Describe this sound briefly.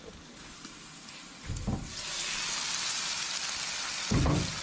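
Burger patties sizzling on a flat-top griddle.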